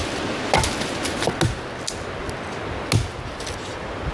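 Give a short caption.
Firewood being chopped.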